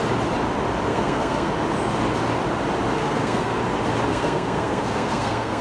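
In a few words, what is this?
subway train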